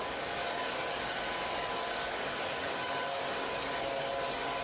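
Large all-terrain mobile crane's diesel engine running steadily, an even mechanical noise with a faint, constant whine over it.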